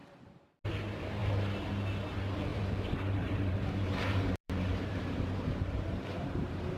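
Twin-engine turboprop airliner on landing approach: a steady low propeller drone under a haze of wind noise, starting after a brief dropout about half a second in and broken by another very short dropout near the middle.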